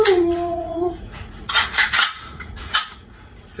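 A man's voice holds one drawn-out admiring note for about a second. Then come a few sharp clicks, the loudest close together about two seconds in and one more near three seconds, as a new Extar 556 AR pistol is lifted from its box and handled.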